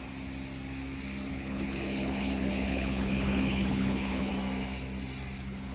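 A motor's steady hum passing by, growing louder to a peak around the middle and then easing off.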